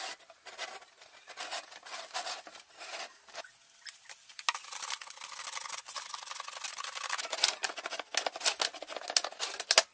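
A felt-tip marker rubbing in short strokes as it draws a line around a plastic jug. After a short lull, a utility knife blade saws through the jug's thin plastic wall, a rasping cut that ends in a run of sharp clicks and snaps as the base comes free.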